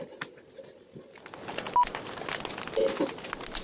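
Pencil scratching on paper in quick strokes, starting about one and a half seconds in, with a brief high tone about halfway through.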